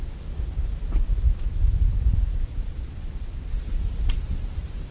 The cracking of ice on the river Shirshima.
Recorded on zoom h4n.
Треск льда на реке Ширшиме. Сильные морозы, лед трещит сам по себе. Запись шумновата, т.к. звук был тихий.